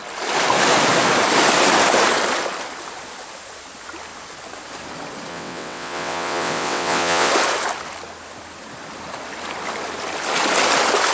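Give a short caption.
Sea waves washing onto a shore.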